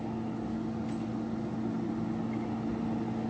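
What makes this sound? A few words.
fan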